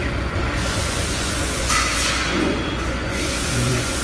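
Factory workshop noise: a steady low hum under a wash of hissing that swells about one and a half seconds in and again near the end.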